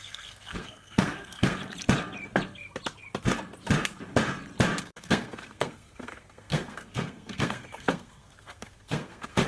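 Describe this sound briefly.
A cleaver chopping on a wooden cutting board.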